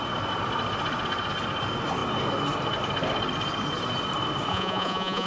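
OO gauge model electric multiple unit running along the layout, giving a steady high-pitched whine over a low background hubbub of the exhibition hall.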